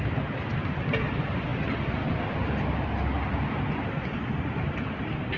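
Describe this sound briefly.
Steady traffic noise from a busy multi-lane highway: cars, vans and motorcycles passing in a continuous rumble and hiss.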